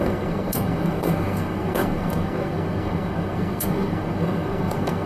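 Four short, sharp plastic clicks and taps from handling the lid of a Cricut cutting machine, spread over a few seconds, over a faint steady low hum.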